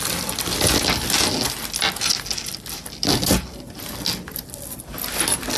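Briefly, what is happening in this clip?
A tangled multi-strand necklace of faceted beads, cord and gold-tone chain being handled on a tabletop, with beads and chain clicking and rustling as the strands are pulled apart.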